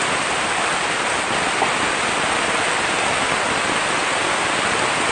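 Heavy tropical rain falling steadily on forest foliage and leaf litter, an even hiss of many drops with no let-up. A single sharp tap about one and a half seconds in.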